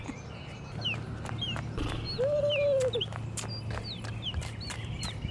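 Farmyard ambience: small birds chirping in short, repeated notes, with one longer, lower call about halfway through and scattered light clicks.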